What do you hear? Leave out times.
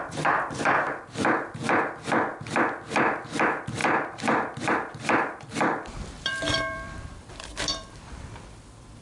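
A kitchen knife cutting through Korean radish onto a wooden cutting board.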